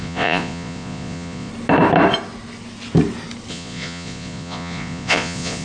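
Kitchenware clinking and knocking on a countertop as a ceramic plate is handled: a few separate knocks, the loudest a quick double clatter about one and a half seconds in. A steady low hum runs underneath.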